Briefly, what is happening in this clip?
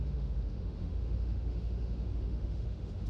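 Hummer H3 driving through flooded streets in the rain, heard from the cabin: a steady low engine drone under the hiss and wash of tyres through standing water.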